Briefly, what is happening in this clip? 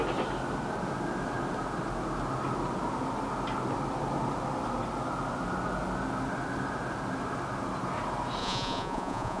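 A siren wailing.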